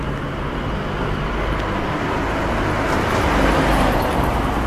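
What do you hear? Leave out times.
Cars passing on a road.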